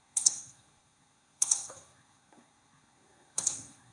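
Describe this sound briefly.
Computer mouse clicking.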